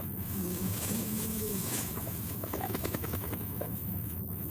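A few low, coo-like bird calls about half a second to two seconds in, over steady outdoor background noise.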